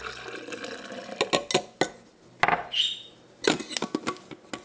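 A stainless-steel travel mug and its plastic lid being handled on a countertop: a series of sharp clicks and knocks, with a short clink that rings briefly about three seconds in.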